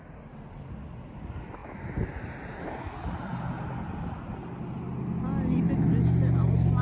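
Road traffic: cars driving past on a multi-lane road. A vehicle's engine and tyre noise build up and are loudest about five and a half to six and a half seconds in as it passes close by.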